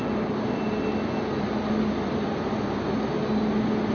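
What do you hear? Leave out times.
Steady hum of electric commuter trains standing at the station platforms, over the even background noise of a large station hall.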